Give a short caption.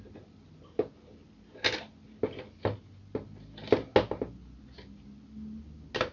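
Irregular clicks and knocks of hard plastic and metal as a long replacement part is handled and set into the plastic frame of a Kyocera DK-150/DK-170 drum unit.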